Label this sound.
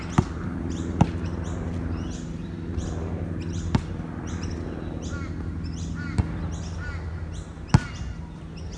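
basketball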